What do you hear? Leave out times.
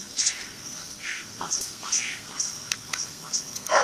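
A dog vocalising during protection bite work against a decoy.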